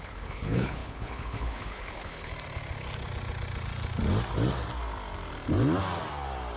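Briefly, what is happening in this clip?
Off-road dirt bike engine blipped again and again in short revving bursts, each rising quickly in pitch and dropping back, as the bike is worked up a steep rocky climb.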